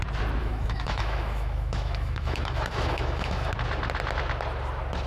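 Distant blank gunfire in a staged WW2 battle: irregular sharp cracks from small arms, some in quick clusters, over a steady low rumble.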